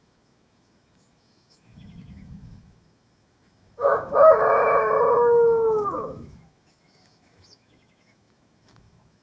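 A rooster crowing once, about three and a half seconds in: one crow of roughly two and a half seconds whose pitch falls away at the end.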